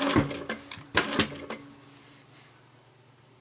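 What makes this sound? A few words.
sewing machine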